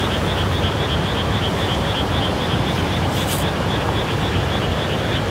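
Frogs calling in chorus from a flooded rice paddy just after planting: a steady, rapid, evenly repeated pulsing of high calls, over a low steady rumble.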